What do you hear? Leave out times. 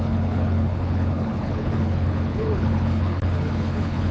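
Special operations boat's engines running at a steady, even drone under a constant rushing noise.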